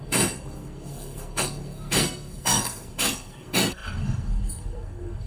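Curtain rings scraping along a curtain rod as curtains are pulled open, in short rasping slides about every half second. From about four seconds in, these give way to a softer low rumble.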